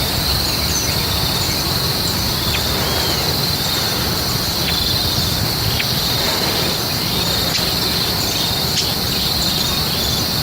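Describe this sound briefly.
Riverside ambience: a steady high insect buzz over a low rumble.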